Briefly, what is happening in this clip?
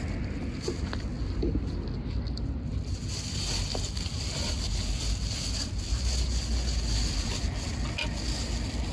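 Cats crunching dry kibble (karikari), chewing steadily, with a few sharp clicks now and then.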